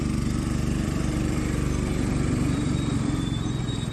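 Small engine of a ride-on miniature railway locomotive running steadily under load as it pulls its wagons past at close range.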